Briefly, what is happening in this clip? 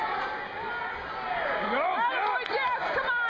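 Spectators in a gymnasium shouting and cheering, many voices overlapping.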